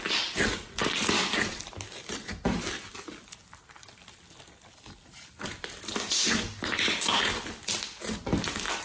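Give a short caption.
Hands kneading, pressing and stretching glossy slime mixed with foam, glitter and clay. The slime makes sticky crackling and squishing sounds in bursts, with short quieter pauses between handfuls.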